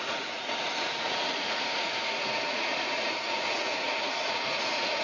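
Handheld hair dryer blowing steadily at speed: a rush of air with a steady whine from its motor.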